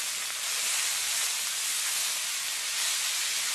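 Freshly added chopped matar kalai greens sizzling in hot oil in a wide karahi, a steady loud hiss as their moisture steams off.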